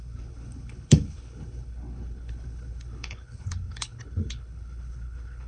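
Light clicks and knocks of a Telechron clock's metal coil assembly and rotor being handled and fitted together, with one sharper knock about a second in.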